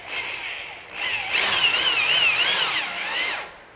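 Power drill driving a #12 self-drilling hex head screw into wood through a caster's mounting plate: a short burst, then a longer run with a whine that wavers up and down as the screw bites, stopping once it seats.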